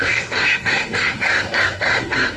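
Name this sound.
duck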